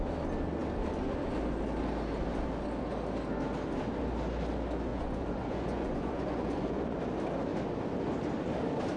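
Passenger train running along the rails, heard from inside the carriage: a steady, loud rumble of wheels on track.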